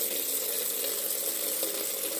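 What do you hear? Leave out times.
A stream of water pouring steadily into a large metal pot, splashing on the water already in it as the pot fills.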